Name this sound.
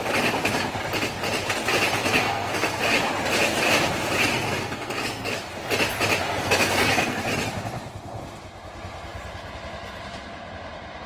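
passing train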